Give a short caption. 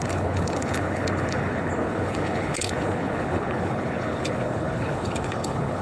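Small animal feeding on nuts and seed at a windowsill: irregular small clicks and taps throughout.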